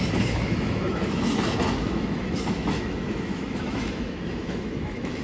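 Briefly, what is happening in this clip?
A freight train of china clay bogie hopper wagons rolling past close by, its wheels clacking steadily over the rail joints.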